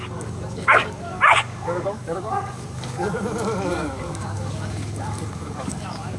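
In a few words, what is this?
dog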